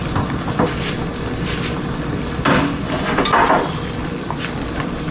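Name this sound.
kitchenware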